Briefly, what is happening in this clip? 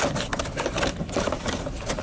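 Clear plastic cookie packaging crinkling and rustling as it is handled and opened, in several longer stretches, with many sharp clicks and taps as the ring cookies are picked out and set down on a plastic plate.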